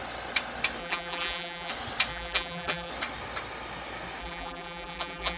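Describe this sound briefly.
A building site.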